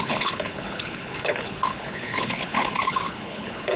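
A stainless steel cup scooping ice cubes from a foam box: irregular clinks and rattles of ice against metal, with a few sharper clinks spread through.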